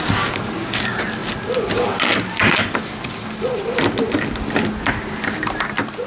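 Metal tite-joint countertop fastener handled against melamine: a few sharp metallic clicks and knocks, the loudest pair about two and a half seconds in and another about five seconds in.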